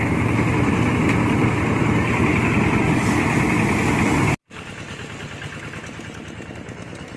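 Engine-driven mobile rice thresher running steadily with an even, rapid pulse. It cuts off abruptly about two-thirds of the way through, and a quieter engine runs after it.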